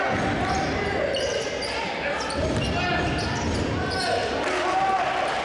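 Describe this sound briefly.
Live high-school basketball game sounds in a gym: a ball dribbling on the hardwood court, with shouting and talk from players and spectators throughout.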